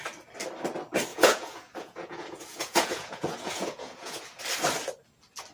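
Cardboard fruit-snack box being opened and handled, the packaging rustling and crinkling in irregular bursts, with a short knock near the end.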